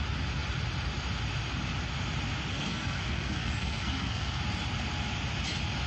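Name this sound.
diesel locomotive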